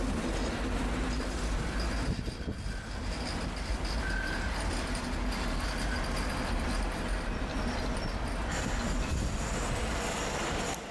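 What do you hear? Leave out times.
An electric locomotive and its passenger coaches pass close by: a steady rumble of wheels on rail, with clattering over the rail joints and short squeals from the wheels now and then.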